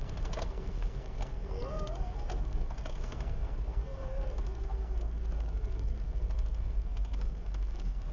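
Four-wheel-drive vehicle driving off-road: a steady low rumble with scattered knocks and rattles, and a few short wavering squeals about one and a half and four seconds in.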